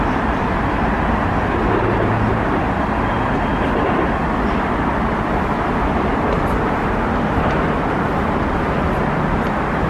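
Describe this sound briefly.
Steady traffic rumble, an even wash of noise with no distinct events standing out.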